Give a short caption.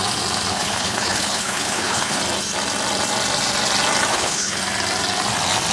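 Euromair Mixpro 28 plaster machine running.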